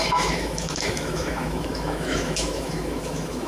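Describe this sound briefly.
Serving utensils, a wooden spoon and a fork, knocking and scraping against a cooking pot as spaghetti is scooped out.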